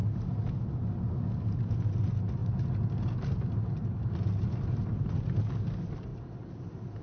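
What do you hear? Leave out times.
Car interior noise on a snowy road.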